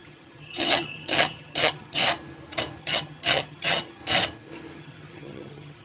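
A cooking utensil scraping against metal cookware in a quick series of about nine short rasping strokes, then stopping, over a faint steady hum.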